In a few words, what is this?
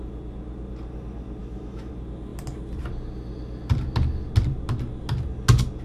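computer keyboard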